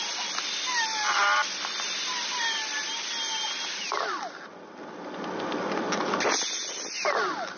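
A small handheld power tool cutting a plastic motorcycle side panel, a steady high-pitched hiss. It dies away about halfway through, then starts again with a sharp hit before fading near the end.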